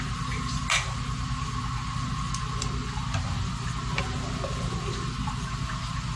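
A test vial and a handheld Hanna Checker being handled: one sharp click about half a second in, then a few faint ticks, over a faint steady background hum.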